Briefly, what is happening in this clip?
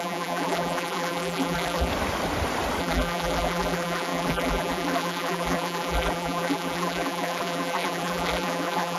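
Shallow, stony river running steadily over cobbles and small riffles: a constant rushing and rippling of water.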